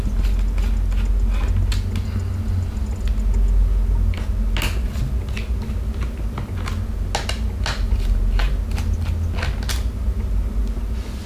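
Small precision screwdriver loosening the screws of a laptop's bottom cover: scattered light clicks and taps as the bit engages and turns the screws and knocks against the plastic case, over a low steady hum.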